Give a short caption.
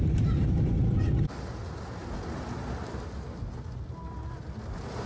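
Loud low rumble of an airliner cabin as the jet rolls down the runway with its wing spoilers raised, as in a landing rollout.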